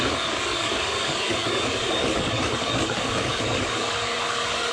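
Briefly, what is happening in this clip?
Electric hand mixer running steadily, its beaters whisking raw eggs in a bowl, with a steady motor whine.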